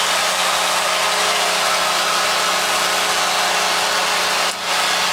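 Hockey arena crowd cheering for the home team's overtime winning goal: a loud, steady roar with a steady low tone held underneath. It dips briefly just before the end.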